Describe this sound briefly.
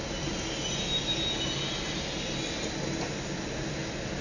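Electric passenger trains moving through a station: a steady rumble of wheels on rails, with the whine of traction motors.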